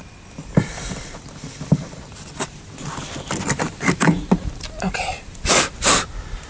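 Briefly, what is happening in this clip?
Plastic BMW E46 air box being handled while its small Phillips screws are undone. Scattered clicks and knocks of plastic and metal, with brief scraping as the housing is turned over.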